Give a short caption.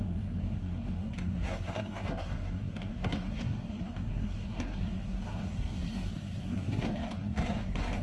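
Hidromek 102B backhoe loader's diesel engine running steadily under load while the backhoe digs a trench. Irregular scrapes and knocks of the bucket in the soil come now and then.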